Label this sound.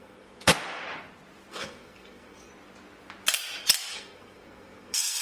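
angle grinder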